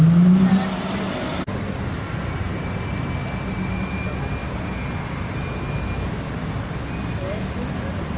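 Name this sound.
car engine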